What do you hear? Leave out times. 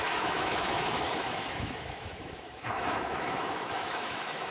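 Small waves breaking on a sandy beach and washing up the sand.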